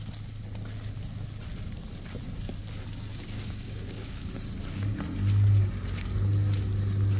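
Pickup truck engine running as it drives along a muddy dirt track, a steady low drone that grows much louder about five seconds in, over a steady high hiss.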